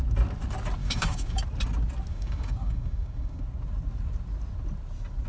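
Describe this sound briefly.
Jeep driving over a rocky dirt trail, heard from inside the cabin.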